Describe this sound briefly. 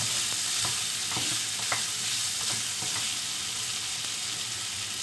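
Chicken breast and meat frying in a wok with a steady sizzle, stirred with a wooden spatula that scrapes and knocks against the pan now and then.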